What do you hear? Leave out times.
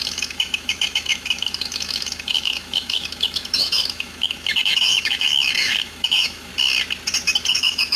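Swiftlet calls: dense, continuous high-pitched chirping and twittering.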